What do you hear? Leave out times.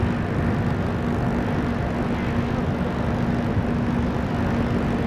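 Steady rushing wind noise over an open ship's deck under a steady low hum, with no distinct events.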